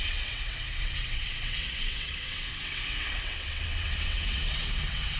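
A Subaru car driving hard through a deep mud hole, its engine running under load while muddy water splashes and sprays around it.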